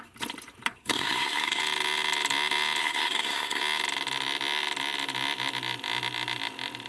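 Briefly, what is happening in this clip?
Tiny model-aircraft diesel engine being hand-started: a few sharp pops as the propeller is flicked.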